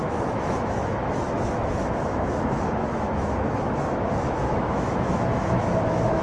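Steady rushing rail noise of an approaching Amtrak Acela Express train, with an even ticking about three times a second. A steady whine joins it about five seconds in as the trainset draws closer.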